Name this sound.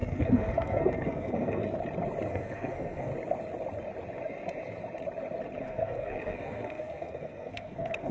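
scuba bubbles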